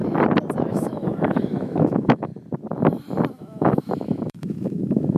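Very loud wind buffeting an iPhone's microphone, in uneven gusts that swell and dip.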